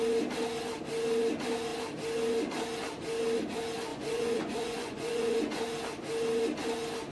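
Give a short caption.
Canon PIXMA MG2551S inkjet printer printing its print head alignment page.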